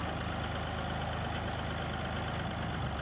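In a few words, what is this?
tractor engine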